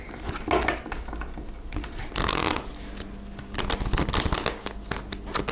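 A tarot deck being shuffled by hand: a run of short papery card flicks and taps, with one longer rustle of cards about two seconds in.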